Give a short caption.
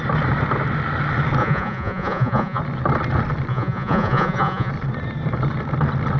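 Scooter travelling along a paved footpath: a steady low hum under road and wind noise, with frequent knocks and rattles as it jolts over bumps in the pavement.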